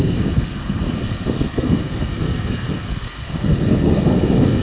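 Wind buffeting the microphone: a loud, gusty low rumble that rises and falls, easing briefly about three seconds in.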